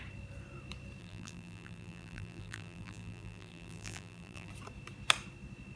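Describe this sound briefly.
Magic: The Gathering cards handled by hand.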